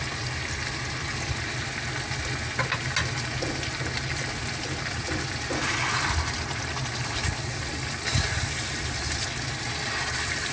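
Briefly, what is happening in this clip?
Chicken karahi sizzling in a karahi pan while yogurt is stirred into it with a spatula. A few sharp clicks of the spatula against the pan.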